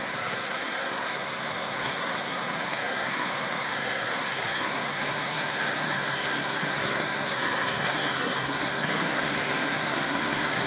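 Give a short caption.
John Deere compact tractor engine running steadily while driving a rear-mounted, PTO-driven Quickattach RP 700 series snow blower, whose spinning impeller adds a steady rushing whir as it throws snow.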